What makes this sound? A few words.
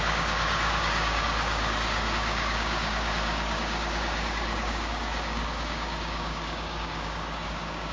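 truck engine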